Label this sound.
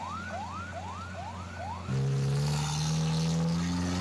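siren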